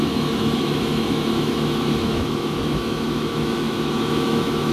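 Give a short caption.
Twin 250 hp outboard engines of a wooden speedboat running under way with a loud, steady drone.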